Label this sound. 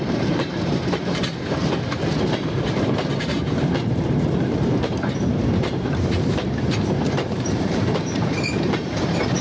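steam train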